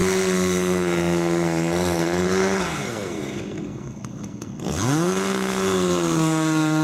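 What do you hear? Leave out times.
Gasoline chainsaw cutting into a wooden log. It idles.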